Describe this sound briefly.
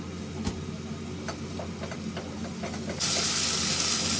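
Vegetables sizzling in a non-stick frying pan while a slotted spatula scrapes and turns them.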